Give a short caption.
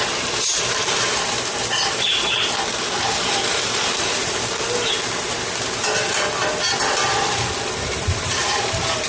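Grated-apple and egg pancake sizzling steadily in oil in a stainless steel frying pan. A spatula scrapes and clicks against the pan in short clusters.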